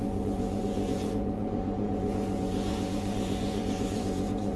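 Steady machine drone in a garage workshop: a low hum with several fixed tones, running on unchanged without any speeding up or slowing down.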